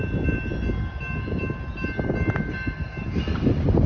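Grade crossing warning bell ringing steadily over the low rumble of an approaching CSX intermodal freight train, with a louder rush of train noise coming in near the end.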